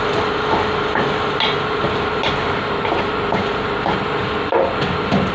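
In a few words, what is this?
stirring pot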